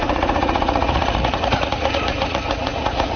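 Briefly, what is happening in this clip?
Two-stroke motorized bicycle engine running with a fast, rapid putt while the bike is ridden.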